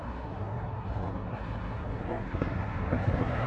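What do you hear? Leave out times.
Sector 9 longboard wheels rolling over a concrete sidewalk.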